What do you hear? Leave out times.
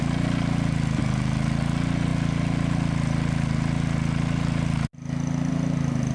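A motor-driven water pump's engine running steadily, broken by a few abrupt cuts.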